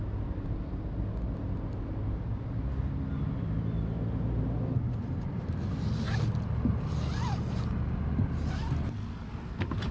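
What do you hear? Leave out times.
Kayak gear being handled.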